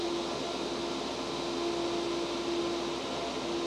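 A row of AC Infinity Axial 1238 high-speed 120 mm AC muffin fans (110 CFM) running flat out on mains power with no speed control: a steady rush of air with a steady hum under it.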